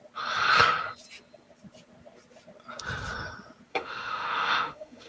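A person breathing out softly into a microphone three times, with quiet in between.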